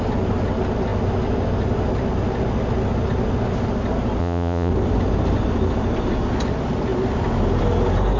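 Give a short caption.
Semi-truck diesel engine heard from inside the cab, first idling steadily.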